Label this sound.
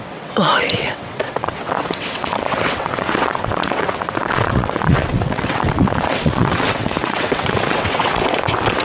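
footsteps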